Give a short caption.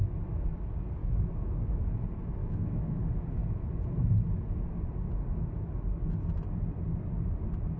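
Steady low road rumble of a car driving, heard from inside the cabin, with a few faint clicks.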